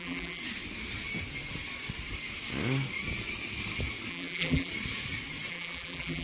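LEGO 9V train motor running around its track: a steady whirring with a thin, steady high whine.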